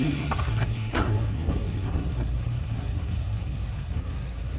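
A steady low mechanical hum, with a few light clicks and a sharper click about a second in.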